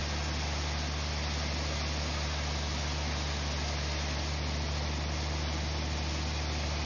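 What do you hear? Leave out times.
Large band sawmill running loud and steady, a constant low hum under a broad hiss, as its blade saws a slab off a trembesi (rain tree) log.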